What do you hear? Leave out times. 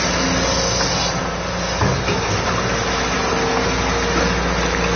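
SANY SY215C hydraulic excavator's diesel engine running steadily while the boom lowers the bucket into a muddy ditch.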